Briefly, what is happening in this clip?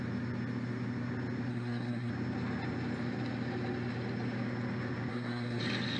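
Myford 254 lathe running while a one-inch drill bores out a rear axle shaft held in its hub. Under a steady machine hum, a high wavering squeal from the cut comes in stretches with short breaks.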